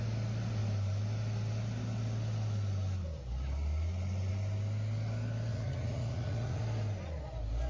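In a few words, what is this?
diesel engine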